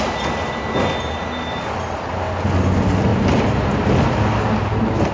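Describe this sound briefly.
Hong Kong double-decker electric tram running along its street track, with a steady low rumble, rattling and irregular knocks from the wheels and body.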